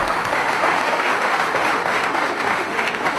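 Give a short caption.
Audience applauding: many people clapping at once, holding steady throughout.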